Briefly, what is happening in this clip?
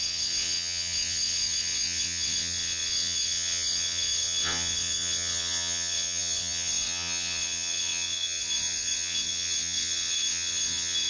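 Covered hopper cars of a slow freight train rolling past with brake shoes dragging on the wheels, making a steady chorus of high-pitched squeals; the uploader takes this for the train's brakes left applied.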